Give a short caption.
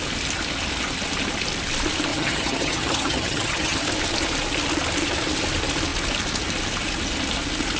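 Water fountain splashing and trickling steadily, with now and then a slightly louder splash.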